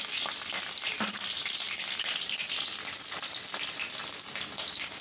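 Chopped onions sizzling and crackling in hot mustard oil in a kadhai, just put into the pan, with a few louder clicks among the steady crackle.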